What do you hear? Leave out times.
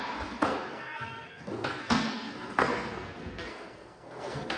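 Skateboard tricks on a low wooden box with a metal edge: repeated sharp pops, the tail and trucks knocking and sliding on the box, and wheels slapping down on concrete.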